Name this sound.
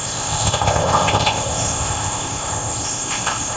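rooster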